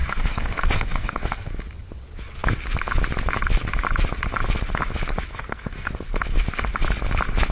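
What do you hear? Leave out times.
Dense rustling and clicking from a camera strapped to a walking dog's back, jostling with its steps, with a few sharper knocks.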